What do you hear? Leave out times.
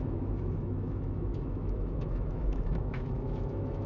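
Mazda NB Roadster's four-cylinder engine, heard from inside the cabin while being driven hard on track.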